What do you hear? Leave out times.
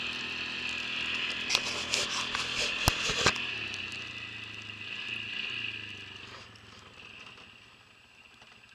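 ATV engine running and revving through snow, its pitch rising and falling as the throttle changes.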